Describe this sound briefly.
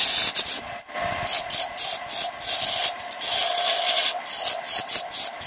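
A hand chisel cutting into a spinning acacia wood blank on a lathe: a continuous scraping hiss as shavings peel off, broken by many brief gaps where the tool lifts from the wood, over the lathe's steady running hum.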